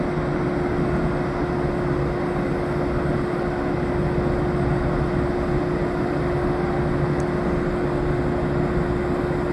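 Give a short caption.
Steady hum of a stationary 413/455-series electric train's onboard equipment running, one constant tone over an even drone.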